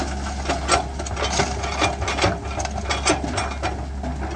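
A bucketload of earth and stones dropping from an excavator into a tractor's metal trailer, a run of rattling, clattering knocks over the steady drone of idling diesel engines. The clatter dies away near the end.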